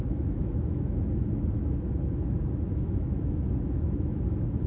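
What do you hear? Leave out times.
Steady cabin noise of an Airbus A320-214 in flight, the drone of its CFM56 turbofans and the airflow over the fuselage heard from a window seat, with faint steady tones riding on it.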